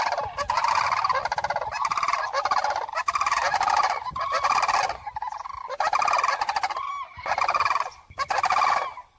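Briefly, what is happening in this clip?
A flock of common cranes calling: loud, rolling trumpeting calls overlapping one another almost continuously, with a few short pauses.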